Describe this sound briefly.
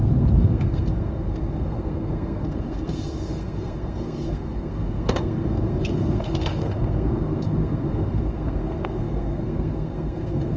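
Hyundai Ioniq Electric driving, heard from inside the cabin: a steady low rumble of road and tyre noise with no engine sound. A few sharp clicks or knocks cut through it.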